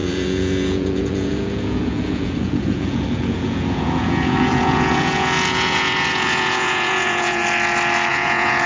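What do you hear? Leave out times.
High-performance car at full throttle on a standing-mile top-speed run, its engine note climbing as it accelerates.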